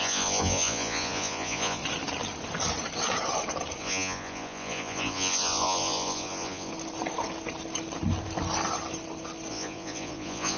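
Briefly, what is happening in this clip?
Kitchen cooking sounds: water running and splashing, with scattered clinks and knocks of pots and utensils.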